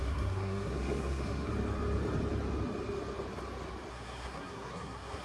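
Motor scooter running as it is ridden slowly along, a steady engine hum with a low rumble that eases off about halfway through.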